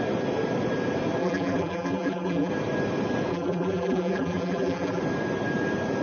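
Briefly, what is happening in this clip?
Tea-processing machinery running steadily on the factory floor: an even, loud whir with a steady high-pitched whine from the motors and fans around the bed of oxidising cut tea.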